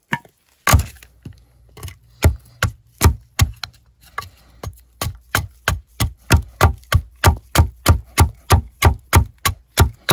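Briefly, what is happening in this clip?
A hand saw cutting wood in two stretches of steady back-and-forth strokes.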